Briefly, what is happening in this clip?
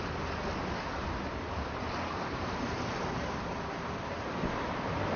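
Sea surf washing against the rocks, with wind noise on the microphone.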